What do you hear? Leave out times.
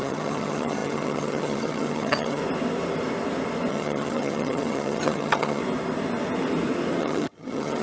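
Hand hammer striking red-hot quarter-inch round steel on a steel-block anvil, each blow a sharp ringing clang.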